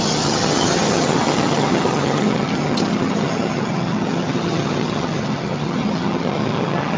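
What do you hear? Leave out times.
City street traffic noise, a steady wash of passing cars.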